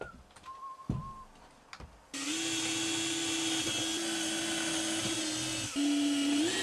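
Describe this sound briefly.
Cordless drill running in two long bursts, drilling holes into thin aluminium sheet.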